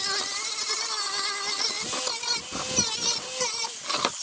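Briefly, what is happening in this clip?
Cordless angle grinder with a sanding disc running at high speed against the edge of a plywood panel, a high whine whose pitch wavers slightly as the load changes.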